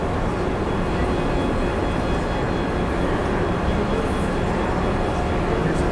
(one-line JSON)
{"title": "Flushing Meadows Corona Park, Queens, NY, USA - Panorama Of The City Of New York 2", "date": "2017-03-04 14:50:00", "description": "Standing under the flight path of a model plane landing and taking off from a model LaGuardia Airport in the Panorama of The City of New York Exhibit in The Queens Museum", "latitude": "40.75", "longitude": "-73.85", "altitude": "7", "timezone": "America/New_York"}